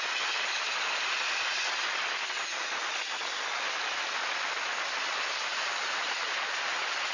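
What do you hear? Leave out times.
Suzuki SV400S V-twin motorcycle on the move: steady wind and road noise with a faint, high engine whine that rises and falls.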